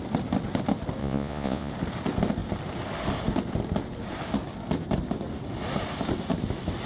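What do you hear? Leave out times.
Aerial fireworks display: a rapid barrage of shell bursts going off one after another, with crackling and hissing from the burning stars between them.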